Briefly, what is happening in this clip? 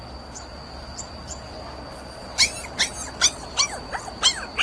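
A wounded puppy crying in distress: bouts of short, high-pitched whimpers and yelps that fall in pitch.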